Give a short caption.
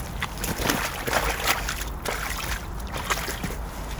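Footsteps in leather boots squelching and sloshing through thick mud and a muddy puddle.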